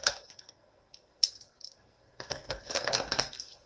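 Plastic pens clicking and clattering against each other as they are handled and picked out of a pen pot: a few sharp clicks in the first two seconds, then a longer run of clatter near the end.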